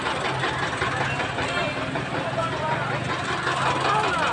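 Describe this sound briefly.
Indistinct chatter of several people's voices over a steady low engine hum, like idling traffic.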